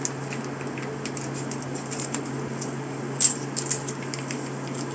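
A plastic chutney sachet crinkling and crackling as it is handled and worked open, in irregular bursts with the sharpest crackle about three and a half seconds in, over a steady low hum.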